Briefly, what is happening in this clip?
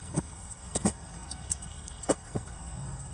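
A handful of short, sharp knocks and taps of a steel file and hands against the pine loom frame.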